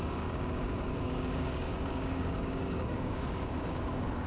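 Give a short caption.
Four-stroke dirt bike engine running under way on a gravel track.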